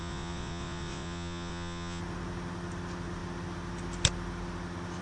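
Steady low electrical hum with a fan-like hiss under it, and one short sharp click about three and a half seconds in.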